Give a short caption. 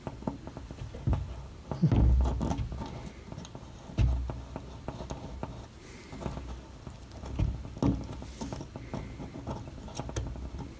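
Soft handling noises: scattered rustles and a few low knocks as the arrow and its aluminium broadhead are turned over in the fingers.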